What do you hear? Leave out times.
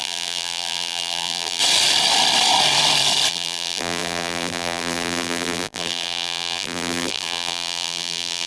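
Bowl gouge cutting the inside of an ash bowl spinning on a wood lathe.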